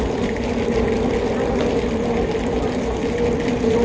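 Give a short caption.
Steady hum of a honeybee colony crowding over brood comb, held at an even pitch.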